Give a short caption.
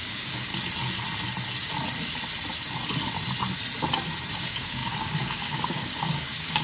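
Kitchen faucet running into a stainless steel sink, the stream splashing over a Roomba HEPA filter held in the hands as it is rinsed.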